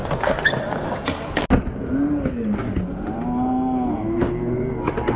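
Skateboard clattering on concrete, with sharp clicks and knocks of the board and wheels. About one and a half seconds in, long low sounds slide up and down in pitch over further clicks.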